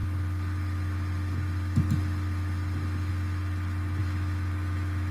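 Steady low electrical hum, with two faint clicks a little over one and a half seconds in.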